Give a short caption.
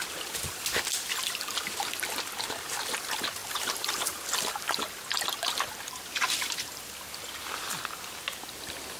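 A dog lapping water from a shallow stream.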